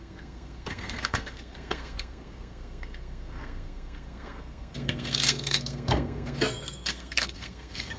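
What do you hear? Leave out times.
Kitchen handling sounds: ceramic plates and food being moved on a countertop, with scattered light clicks and taps.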